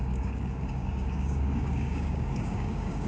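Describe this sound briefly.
EMD GP38 diesel locomotive running light, its 16-cylinder 645 two-stroke engine droning steadily and growing louder as it comes up and passes close by. A few sharp clicks from the wheels on the track.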